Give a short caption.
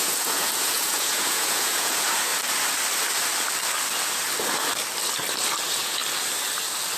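Campfire coals hissing and steaming as lake water is thrown on them to douse the fire.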